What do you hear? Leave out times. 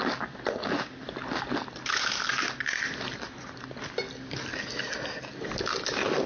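Close-up eating sounds of fuchka (pani puri): crisp fried puri shells crunching and being chewed with their wet filling.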